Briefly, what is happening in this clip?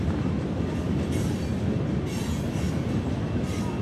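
Distant fireworks display: faint pops scattered over a steady low rumble.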